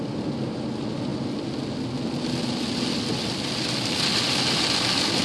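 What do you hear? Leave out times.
Heavy rain pounding on a truck's roof and windshield, heard from inside the cab over the vehicle's road noise.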